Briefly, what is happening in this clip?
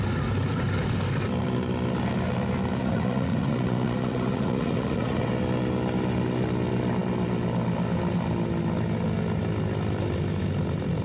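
Boeing B-29 Superfortress's four radial piston engines running with propellers turning, a steady loud drone.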